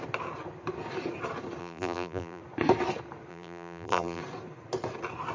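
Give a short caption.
A metal spoon stirring macaroni in boiling water, scraping and knocking irregularly against the bottom and sides of a metal pot to keep the pasta from sticking.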